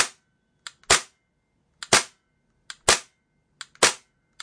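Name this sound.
airsoft pistol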